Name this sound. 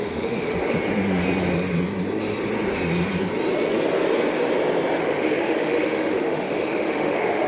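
vacuum cleaner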